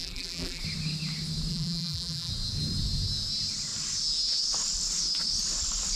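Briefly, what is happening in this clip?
Forest insects chirring: a steady high trill.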